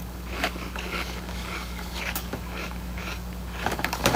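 Close-up crunchy chewing of a mouthful of Frosted Flakes cereal, with small clicks of a metal spoon; the crunching and rustling grow louder near the end.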